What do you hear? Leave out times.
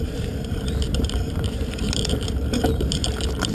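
Mountain bike ridden along a dirt singletrack: tyres rolling over dirt, with rattles and knocks from the bike and wind rumbling on the camera's microphone.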